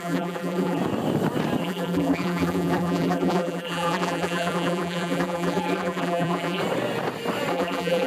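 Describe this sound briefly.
Open-deck speedboat running at high speed: a loud, steady rush of wind on the microphone, spray and engine, with passengers' voices over it.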